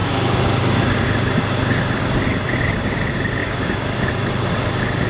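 Honda CB500X parallel-twin motorcycle riding at a steady speed: a low engine hum under steady wind and road noise.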